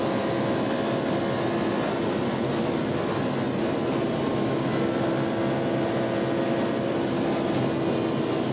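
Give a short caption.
Cabin noise of a Lamborghini Huracán travelling at over 300 km/h in seventh gear: its V10 engine held at steady high revs under a loud, constant rush of wind and tyre noise.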